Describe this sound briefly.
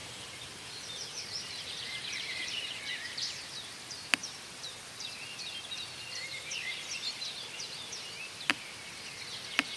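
Meadow ambience: distant birds singing in high chirps and trills.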